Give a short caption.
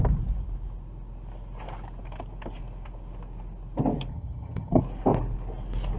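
Full plastic trash bags thrown onto a load of bags in a vehicle.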